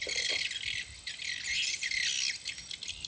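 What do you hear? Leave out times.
Dense chorus of crickets and other insects chirping rapidly.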